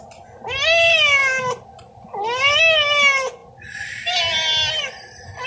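Cat meowing repeatedly: four drawn-out meows, each rising and then falling in pitch, with short pauses between them.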